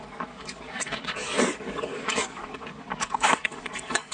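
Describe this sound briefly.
Close-miked eating: wet chewing and mouth smacks on braised pork intestine with rice and glass noodles, a dense run of short clicks, with a metal spoon scraping the bowl.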